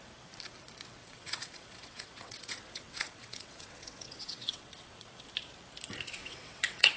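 A small bobwhite quail eggshell being cracked and picked apart by fingers: faint, scattered crackles and clicks, with a couple of sharper clicks near the end.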